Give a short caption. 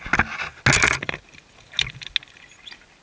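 Underwater sound through a camera housing.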